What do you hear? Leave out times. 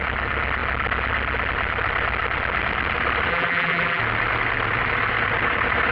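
Light aircraft's single piston engine idling, heard from inside the cockpit, as the plane taxis after landing.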